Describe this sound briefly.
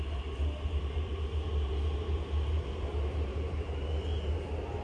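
Elizabeth line Class 345 train running out of an underground station behind the platform screen doors.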